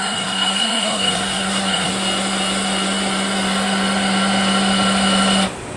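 The electric motor of the yacht's motorized tender-garage hatch, running with a steady hum that grows slightly louder as it works the hatch. It cuts out for a moment about five and a half seconds in, then starts again.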